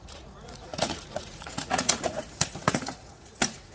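Armoured combat: a rapid, irregular flurry of about eight sharp knocks as weapons strike shields and armour. It starts about a second in and the last blow lands near the end.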